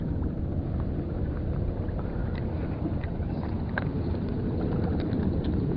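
Steady low rumble of harbour background, typical of boat engines running in the distance, with a few faint small clicks.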